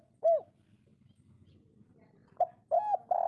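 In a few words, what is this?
dove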